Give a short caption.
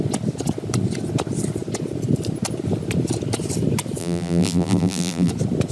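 A bamboo stick jabbing and scraping into dry, stony soil, with irregular sharp clicks and crunches as clods and pebbles break loose.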